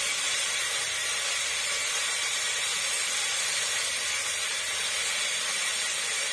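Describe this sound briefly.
Coffee grinder running steadily, grinding beans into a portafilter.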